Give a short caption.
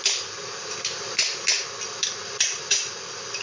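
Small hammer tapping a drift around the outer race of a ball bearing to drive it into a Lister D crankshaft bearing housing.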